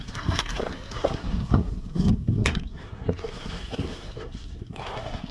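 Hooked largemouth bass splashing at the water's surface as it is reeled in beside a fishing kayak, with wind on the microphone and a few sharp knocks.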